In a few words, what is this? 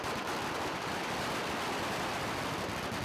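firecrackers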